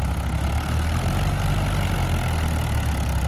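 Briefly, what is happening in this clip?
Mahindra tractor diesel engines running hard under heavy pulling load.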